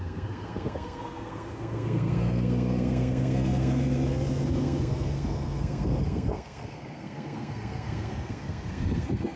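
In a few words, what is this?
bus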